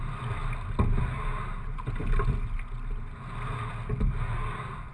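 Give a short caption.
Single racing scull being rowed at a steady-state pace of about 17–18 strokes a minute.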